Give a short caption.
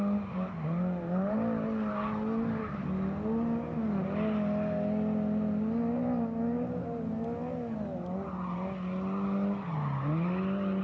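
A classic Lada's engine held at high revs while the car drifts, its pitch dipping briefly and climbing back several times as the throttle is lifted and reapplied, with tyres squealing on the concrete.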